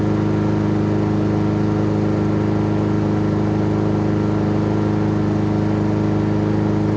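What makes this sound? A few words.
lawn mower engine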